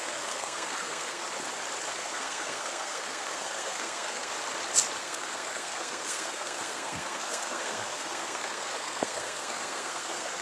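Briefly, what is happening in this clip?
Shallow rocky mountain stream flowing over stones, a steady rushing of water.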